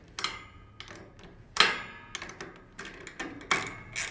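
Wrench working the bolts of a metal antenna mount bracket on a roof rack: a series of sharp metallic clicks and clinks, the loudest about two seconds in with a brief ring, coming at a steadier pace near the end.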